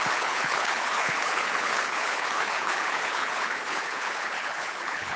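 Audience applauding: many hands clapping steadily, the applause slowly dying down toward the end.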